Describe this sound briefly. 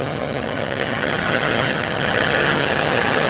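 A four-wheel-drive vehicle crawling along a slow, rough track in low range, its engine running under scattered knocks and rattles.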